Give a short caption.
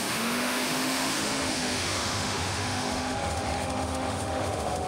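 Drag race car engine running loudly and steadily, its low rumble holding pitch.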